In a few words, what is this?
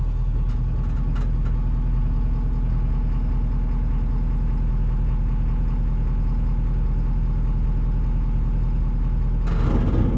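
truck engine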